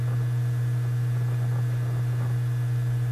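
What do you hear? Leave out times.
Steady low electrical hum.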